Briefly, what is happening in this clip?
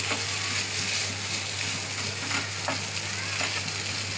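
Cubed boiled potatoes sizzling in hot oil in a non-stick frying pan while a spatula stirs them. A steady high hiss runs throughout, broken by a few sharp taps of the spatula against the pan.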